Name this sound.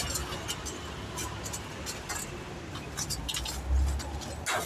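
tongs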